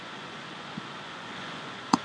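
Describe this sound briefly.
Computer mouse clicking.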